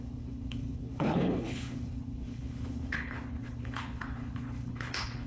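Tools and wire being handled on a workbench during harness building: one loud knock about half a second in, then several lighter clicks and rustles, over a steady low hum.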